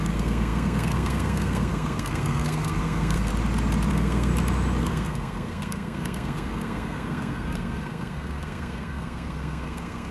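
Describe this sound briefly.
Dennis Enviro 500 bus's Cummins ISL8.9 straight-six diesel engine idling.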